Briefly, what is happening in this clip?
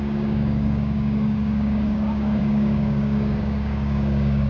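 Diesel engine of a sand-laden steel cargo boat running steadily under heavy load, a deep drone with several engine tones held throughout, the boat pushing against strong current through a sluice gate.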